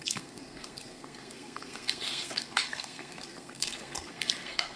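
Metal spoons clinking and scraping on plates while eating, in a run of short, irregular clicks.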